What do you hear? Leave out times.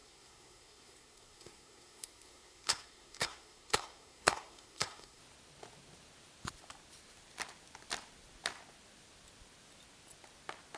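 A string of sharp, short clicks or slaps.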